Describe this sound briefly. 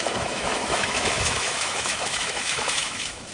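Labrador retriever splashing through shallow water as it wades out of a lake onto the bank.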